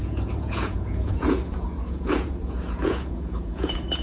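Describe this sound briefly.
Chewing and crunching as a person bites into a bread roll covered in crunchy cube-shaped topping.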